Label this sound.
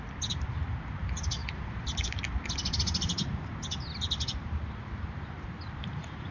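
bird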